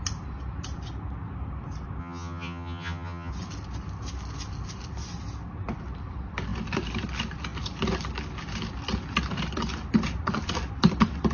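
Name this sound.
scraping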